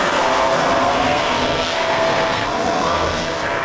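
250cc two-stroke Grand Prix road-racing motorcycles at full race pace, their engine notes dipping in pitch and then climbing again as the bikes go through a corner.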